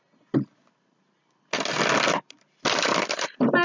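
A tarot deck being shuffled by hand: a light tap, then two quick shuffles of the cards, each under a second long. A woman's singsong voice starts near the end.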